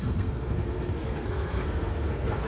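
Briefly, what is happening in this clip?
Boxcars of a CSX mixed freight train rolling past: a steady, loud rumble of steel wheels on the rails.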